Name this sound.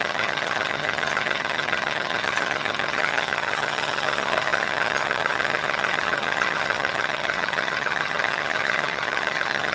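tractor engine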